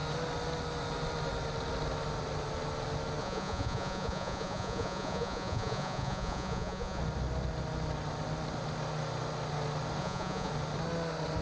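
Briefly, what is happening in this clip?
Small remote-controlled aircraft's motor and propeller running steadily, heard close from the onboard camera with wind rushing past.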